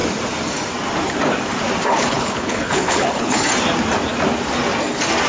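Water-powered sawmill machinery running: a steady rattling rumble with irregular sharp knocks and clacks from the log carriage and its drive.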